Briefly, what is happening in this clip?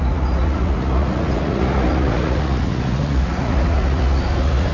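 City street traffic: motorbikes and cars passing on a busy road, a steady low engine rumble with tyre noise.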